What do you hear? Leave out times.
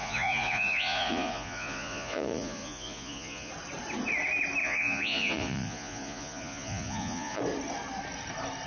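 Village morning birdsong: several small songbirds chirping and calling in quick trills and sharp single notes, with roosters crowing among them. A steady high-pitched drone runs underneath.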